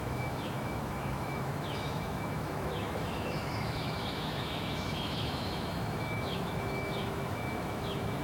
Laisvės al., Kaunas, Lithuania - Soundscape